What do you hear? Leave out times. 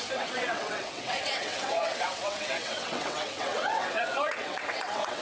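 Indistinct voices of people talking around the competition field.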